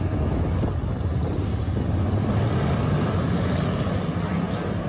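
A field of dirt-track limited modified race cars running together in a pack, their V8 engines a loud, steady drone.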